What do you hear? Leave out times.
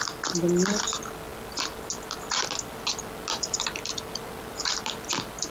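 Tarot cards shuffled and laid out by hand.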